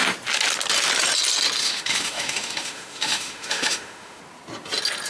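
Plastic parts bag crinkling as it is opened, with the model kit's plastic parts trees clicking and clattering against each other; it dies down about four seconds in, with one more click near the end.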